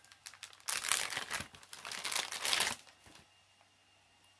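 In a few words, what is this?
plastic packaging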